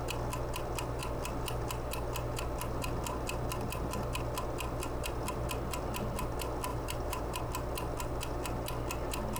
Sound effects > Objects / House appliances
CLOCKTick-Blue Snowball Microphone Timer Ticking Nicholas Judy TDC
A timer ticking.
Blue-brand, Blue-Snowball, cooking, egg, tick, timer